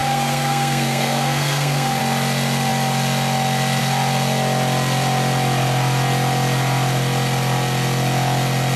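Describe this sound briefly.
Corded jigsaw sawing through a wooden framing board.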